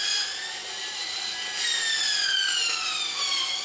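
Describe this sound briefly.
A run of shop power tools cutting wood, joined by hard edits.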